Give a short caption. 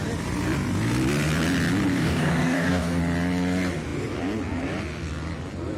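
Several motocross bikes' engines revving hard through a corner, their pitch climbing and falling again and again as riders open and close the throttle and pass one after another.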